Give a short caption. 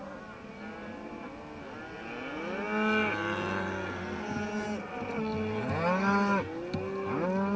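A herd of beef cattle mooing and bawling without pause, many calls overlapping.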